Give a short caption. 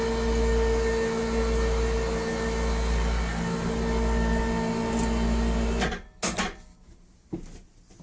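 Power Fist 440/880 lb electric cable hoist running under load as it winches the garage attic lift up: a steady motor whine over a low pulsing hum.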